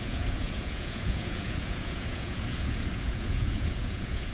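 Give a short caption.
Wind buffeting the microphone.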